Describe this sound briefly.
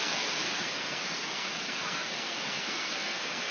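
Surf on a beach: a steady rush of small waves breaking and washing in.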